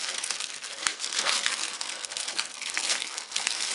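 A thin plastic bag crinkling and rustling in a dense, irregular crackle as it is pulled by hand off a subwoofer cabinet.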